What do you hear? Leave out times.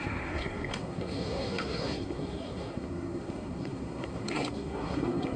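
Eating sounds from a plate of Samyang instant noodles: chopsticks clicking and scraping on a ceramic plate, with noodles slurped and chewed.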